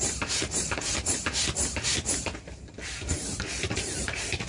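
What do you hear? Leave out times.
An air pump blowing air through a hose into an inflatable vinyl ATV, with a steady rushing hiss and the vinyl rustling as it fills.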